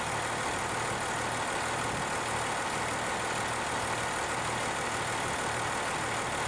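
Cummins 6BT 5.9-litre inline-six diesel idling steadily, run to check its Bosch P-7100 injection pump's delivery valve holders for leaks after new o-rings were fitted.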